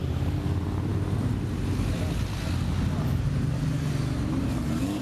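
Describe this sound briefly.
Motorcycle engines running at low speed in a slow procession, with a steady low drone.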